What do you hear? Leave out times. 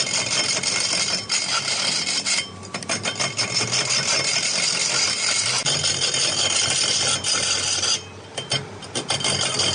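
A hand-held turning tool cutting a large log spinning on a wood lathe: a fast chattering scrape as the blade bites into the wood and throws off shavings. It breaks off for short moments several times.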